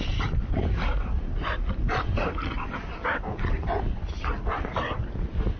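Two golden retrievers play-wrestling in snow, making short, irregular vocal noises and panting.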